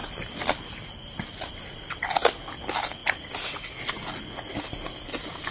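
A person biting and chewing crunchy food: faint, irregular crisp crunches, the loudest a little after two seconds in.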